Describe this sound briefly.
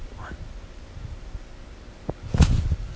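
A man whispering softly, with rustling and scattered low thumps of handling.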